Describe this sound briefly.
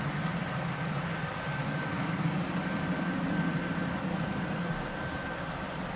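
Model train running on the layout track: a steady rumble from the diesel locomotive and rolling freight cars, with a constant high whine throughout.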